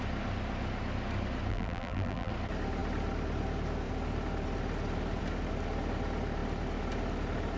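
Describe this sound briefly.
A motor engine running steadily with a low hum.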